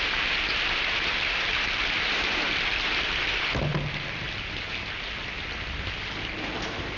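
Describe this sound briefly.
Heavy rain pouring steadily.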